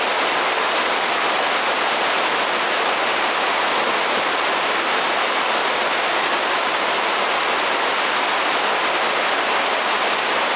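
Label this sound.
rain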